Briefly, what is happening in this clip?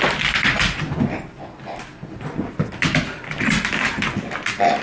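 A Bernese mountain dog's claws clicking and scrabbling irregularly on a hardwood floor as it noses and paws at a toy pig.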